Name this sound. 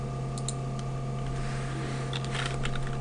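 computer keyboard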